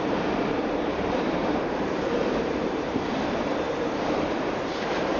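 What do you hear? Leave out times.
Steady mechanical drone of workshop machinery running, with a constant low hum under an even rushing noise.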